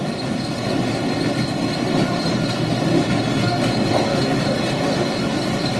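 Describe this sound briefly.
Gauge 1 model trains running on the layout track: a steady rolling rumble of small wheels over rails and rail joints.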